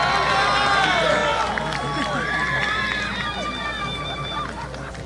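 Distant crowd in the stands cheering and whooping for a graduate, many voices overlapping and dying away over the few seconds.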